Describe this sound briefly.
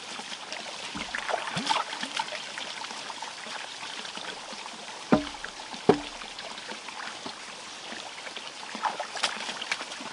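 Water trickling steadily, with scattered sharp knocks.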